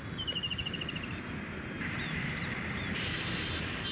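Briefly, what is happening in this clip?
Open-air ambience over a field.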